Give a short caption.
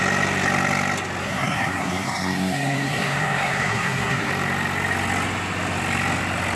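Swaraj 735 XT tractor's three-cylinder diesel engine running steadily under heavy load as it pulls a trolley full of soil up out of a pit.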